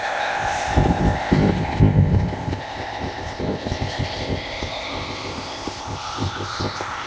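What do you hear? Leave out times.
Fly Products Flash paramotor trike's Simonini 200 two-stroke engine and propeller droning overhead in flight, its pitch wavering gently as it passes.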